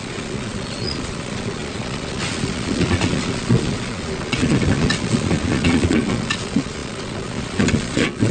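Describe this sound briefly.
Fried rice being cooked in an iron wok: sizzling over a gas flame with repeated clanks and scrapes of a metal ladle against the wok.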